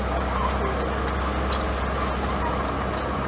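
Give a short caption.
Small crawler bulldozer's diesel engine running steadily as its blade pushes a pile of gravel, with the tracks moving.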